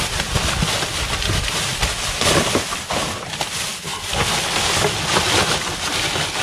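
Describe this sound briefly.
Plastic garbage bags rustling and crinkling continuously as gloved hands dig through a dumpster's trash, with small crackles and knocks throughout.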